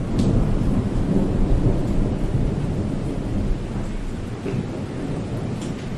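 A low, rumbling noise with a hiss over it, like distant thunder and rain, that swells in at the start and fades away near the end, with a couple of faint crackles.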